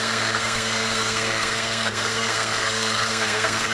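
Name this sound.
edger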